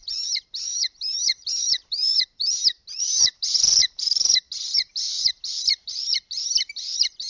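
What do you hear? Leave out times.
Booted eagles at the nest.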